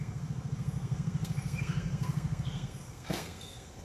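A motor vehicle's engine running with a fast, even throb, fading out about three seconds in. Then comes a single sharp smack of a badminton racket hitting the shuttlecock.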